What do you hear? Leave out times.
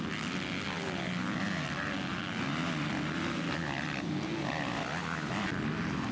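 Motocross bike engines revving hard on the track, the pitch rising and falling again and again as the riders twist the throttle and shift through corners and jumps.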